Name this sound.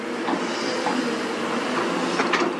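excavator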